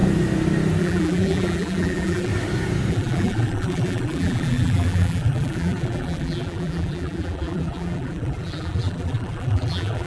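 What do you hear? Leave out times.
City street traffic.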